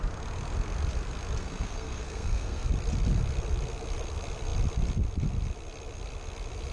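Wind buffeting an action camera's microphone on a moving road bike, a low irregular rumble with gusts that swell a few times, mixed with tyre noise on asphalt.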